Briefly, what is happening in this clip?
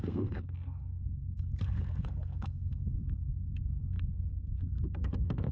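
Splashing and rustling as a rope is hauled in by hand from the water beside a kayak, with gear knocking on the hull in several short bursts.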